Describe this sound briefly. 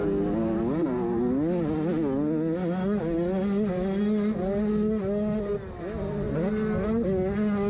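85cc two-stroke motocross bike engine revving hard under race throttle, its pitch repeatedly rising and falling as the rider goes on and off the gas. Heard up close from a helmet-mounted camera, with rough rumble and wind underneath.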